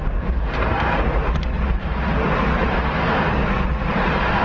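Steady roar of rushing air with a deep rumble, heard inside a Soyuz descent capsule late in its atmospheric descent.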